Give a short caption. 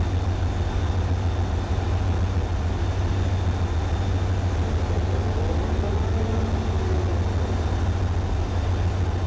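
Tugboat's diesel engines running steadily under load, heard as a loud, even low drone with a steady hum above it. The sound is distorted by heavy vibration of the camera mount.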